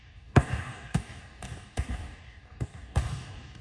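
Volleyballs being struck and bouncing on the gym floor: seven sharp smacks at uneven intervals, the first and last the loudest, each ringing on in the gym's echo.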